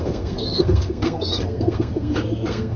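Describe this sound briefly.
Domestic pigeons cooing in low, wavering coos that run on throughout, with short high chirps now and then and scattered clicks of handling.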